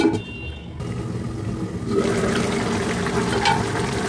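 Curry bubbling as it simmers in an open kadai on the stove, a steady wet bubbling that grows a little louder about two seconds in.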